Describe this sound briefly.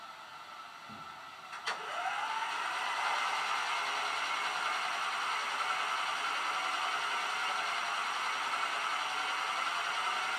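Sound decoder of a model 1938 London Underground tube train, heard through its small on-board speaker, playing the stationary train's machinery.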